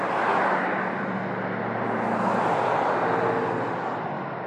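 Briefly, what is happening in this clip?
Road traffic passing close by: several vehicles drive past one after another, their tyre and engine noise swelling and fading.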